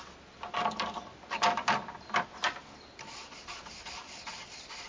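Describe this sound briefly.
Bristle scrubbing brush buffing black-leaded wooden organ slides: a steady brushing rub over the wood. A few louder knocks break in.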